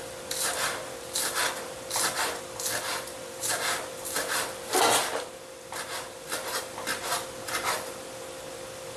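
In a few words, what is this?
knife chopping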